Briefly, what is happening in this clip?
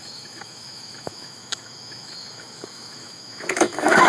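Lawn-Boy lawn mower engine being started: a string of irregular knocks and rattles.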